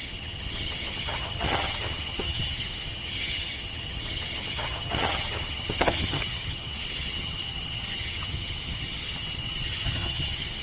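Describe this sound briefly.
Steady chorus of night insects with a high, gently pulsing drone. There are a few scattered crackles and pops from a wood campfire, and two low thumps.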